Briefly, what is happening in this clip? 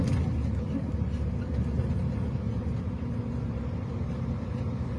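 Heavy vehicle's engine running as it creeps along in slow traffic, heard from on board: a steady low drone that swells a few times.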